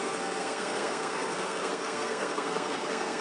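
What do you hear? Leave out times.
Royal 333 carton folder-gluer running at speed, its belts and rollers carrying carton blanks through: a steady mechanical whir with a constant hum.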